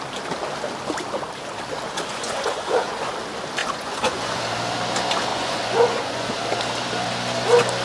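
Choppy lake water lapping against a wooden dock, with a few short, sharp sounds scattered through. About halfway in, a steady low hum sets in and holds.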